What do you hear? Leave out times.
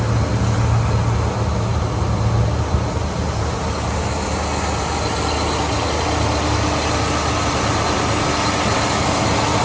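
1978 Cadillac Coupe DeVille's V8 engine idling steadily.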